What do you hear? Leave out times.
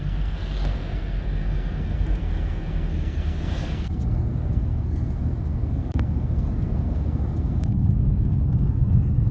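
Road and engine noise heard inside the cabin of a moving car: a steady low rumble with a few faint clicks.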